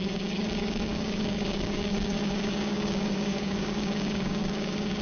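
Quadcopter's electric motors and propellers running with a steady hum; the pitch rises a little right at the start and then holds.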